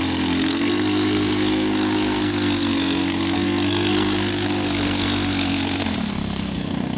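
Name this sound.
motorcycle engine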